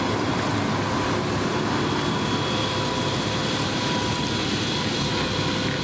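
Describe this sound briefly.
Fendt Vario 820 TMS tractor's six-cylinder diesel running steadily under load while its Dragone butterfly mulcher's rotors chop a standing dry cover crop: a continuous mix of engine noise and mulcher whirr with a few held tones.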